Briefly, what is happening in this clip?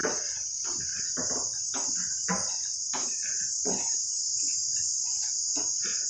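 Steady high-pitched insect chorus, with many short, irregular clicks and knocks over it.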